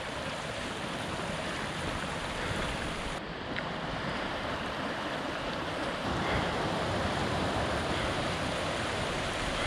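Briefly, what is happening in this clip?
Shallow, fast-flowing mountain stream running over stones: a steady, even rush of water.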